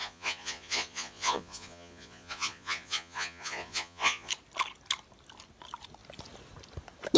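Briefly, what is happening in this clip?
A border collie crunching ice cubes in its teeth.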